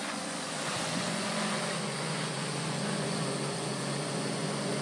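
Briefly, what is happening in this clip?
Steady machine hum made of several low, even tones, from the drive machinery of a ski lift running at the foot of the piste.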